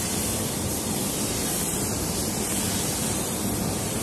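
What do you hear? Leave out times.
Steady hiss of a copy DeVilbiss GTI Pro spray gun spraying clear coat at about 2.7–2.8 bar of air pressure.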